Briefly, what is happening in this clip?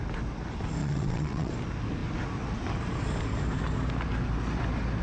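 Outdoor street ambience.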